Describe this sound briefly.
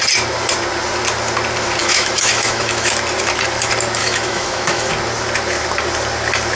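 Light clicks and taps of small metal parts being handled as the thumb screws on a laser engraver's module slider are undone and the slider is taken off.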